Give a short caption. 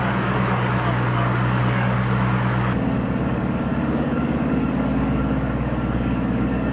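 Douglas DC-7's Wright R-3350 radial piston engines and propellers running steadily in flight, heard from inside the aircraft as a loud, constant drone with a low propeller hum.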